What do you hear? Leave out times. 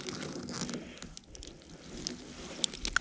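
Gloved hands picking and pulling a fine nylon gill net off a fish, the mesh rustling and crackling with irregular sharp snaps and clicks.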